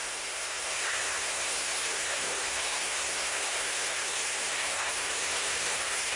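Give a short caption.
Waterfall pouring down a rock face and splashing onto the rocks below: a steady rushing of water.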